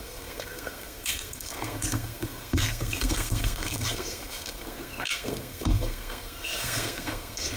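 Close-miked eating by hand: chewing with wet mouth sounds, and fingers mixing rice and curry on a steel plate. A few sharp clicks and smacks stand out.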